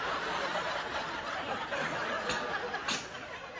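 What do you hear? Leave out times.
Many voices at once in a dense, steady din, with snickering and chuckling laughter.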